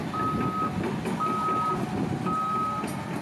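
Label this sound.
backup alarm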